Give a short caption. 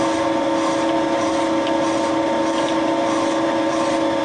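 Thiel Duplex 158 milling machine running steadily, its spindle turning a Wohlhaupter UPA5 facing and boring head that takes light cuts in a plastic bearing seat under the quill's auto feed.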